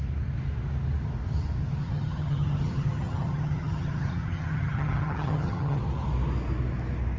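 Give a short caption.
City street ambience of road traffic.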